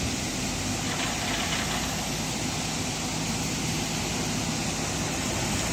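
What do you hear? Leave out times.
Air-conditioning unit running with a steady low hum over an even rush of air, during a test run after the blower fan motor's faulty capacitor was replaced.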